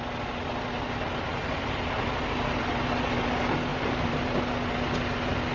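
A semi truck's diesel engine idling: a steady low hum over an even rumble that holds throughout.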